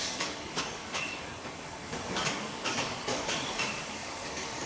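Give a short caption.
Steel die-casting mould plates and a chain hoist being handled: irregular metal clanks and knocks with chain rattle as the mould half is lowered and set in place.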